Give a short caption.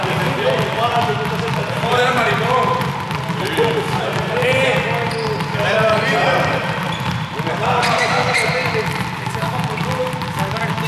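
Many small juggling balls bouncing on a sports-hall floor and being caught, under the chatter of many voices.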